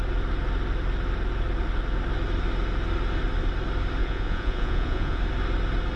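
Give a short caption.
Light aircraft's engine and propeller droning steadily in flight, heard from inside the cabin.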